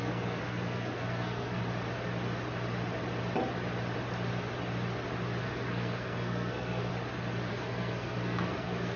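Steady low hum of a rolled-ice-cream machine's refrigeration compressor running under its cold plate, with two faint ticks about five seconds apart.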